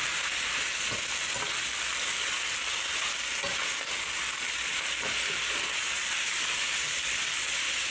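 Chinese kale, pork and egg sizzling in hot oil in a nonstick wok while being stir-fried, a steady hiss with soft scrapes and taps of a slotted spatula against the pan every second or so.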